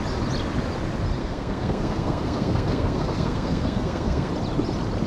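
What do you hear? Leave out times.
Volcanic hot spring boiling hard: a steady, loud bubbling and churning of water with steam venting from the vent.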